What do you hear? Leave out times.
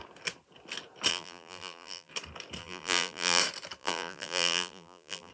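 Small plastic lottery balls clattering and rattling in a toy lottery draw machine as they are mixed.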